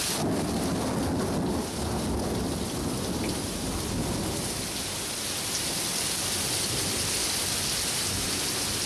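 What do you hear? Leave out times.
Heavy rain pouring down steadily in a thunderstorm.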